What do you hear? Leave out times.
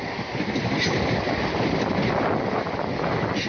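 Electric passenger train passing close by at speed: a continuous rush of wheels on rail with repeated clicks as the wheels cross rail joints.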